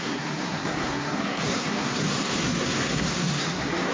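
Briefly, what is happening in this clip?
A motorcycle's engine running hard as it rides around the vertical wooden wall of a wall of death, loud throughout, its level swelling and dipping.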